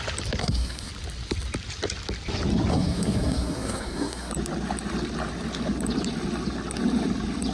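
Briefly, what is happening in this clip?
Shallow floodwater sloshing and swirling as someone wades through it, pushing a wheeled plastic bin.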